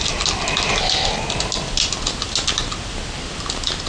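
Typing on a computer keyboard: a fast, irregular run of key clicks as a line of text is entered, easing off briefly near the end.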